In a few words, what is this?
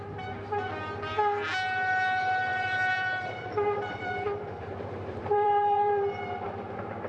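train horn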